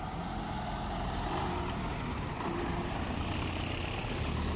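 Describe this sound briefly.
City minibus and truck engines running in street traffic.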